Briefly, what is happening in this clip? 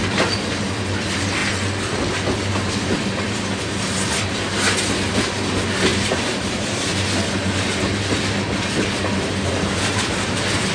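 Railroad oil tank cars rolling past in a long steady procession, their steel wheels clicking over rail joints over a continuous low rumble.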